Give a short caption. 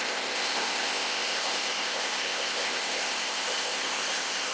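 Handheld gas torch flame hissing steadily as it chars the surface of an oak frame.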